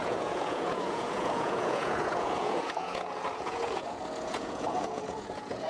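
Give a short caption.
Skateboard wheels rolling on rough pavement and the board grinding along a curb edge: a steady rushing noise with a few light clacks.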